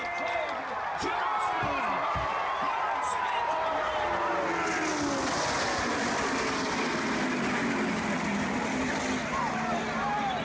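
A pack of NASCAR Cup stock cars' V8 engines passes at full racing speed, each engine's pitch dropping as it goes by. From about halfway through, a broad wash of noise builds as the field wrecks at the finish line, with tyres skidding.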